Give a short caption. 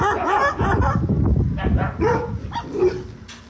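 Young puppies whimpering and yipping in many short, rising-and-falling calls.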